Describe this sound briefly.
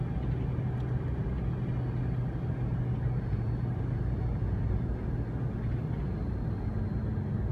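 Steady low rumble of a Boeing 747-400's engines and airframe heard inside the passenger cabin as the airliner taxis at low thrust.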